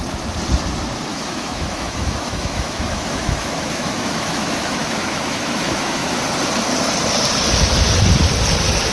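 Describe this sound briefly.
Swollen pond-overflow stream in spate, rushing and churning over rocks as a steady wash of white water.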